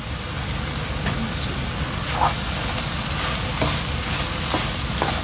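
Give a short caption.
Mixed vegetables sizzling steadily in a wok over a gas flame.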